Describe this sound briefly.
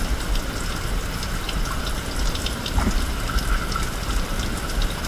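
Water from a kitchen sink's pull-out sprayer spraying steadily onto a phone and bar in a stainless steel sink, splashing and pattering on the metal.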